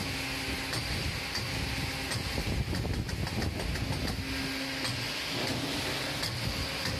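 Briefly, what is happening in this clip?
Vertical cylinder honing machine running, its hone stroking in a cylinder bore of a Toyota 22R engine block. A steady motor hum.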